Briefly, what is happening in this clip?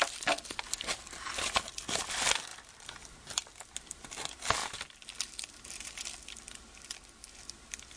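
Packaging crinkling and rustling as it is handled and emptied.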